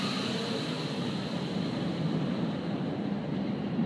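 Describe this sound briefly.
A freight train hauled by a Class 155 electric locomotive rolls slowly past.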